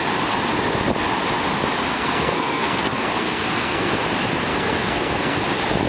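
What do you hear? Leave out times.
Heavy ocean surf breaking and washing up the shore: a steady, dense rush of white water with no distinct separate crashes.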